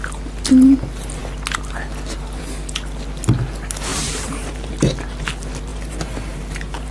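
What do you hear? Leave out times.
Close-miked eating of chow mein noodles and sausage: chewing and slurping, with scattered sharp clicks of forks against plates.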